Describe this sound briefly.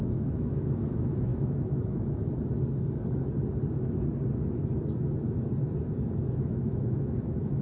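Steady low rumble of a moving vehicle heard from inside, with no rise or fall in level.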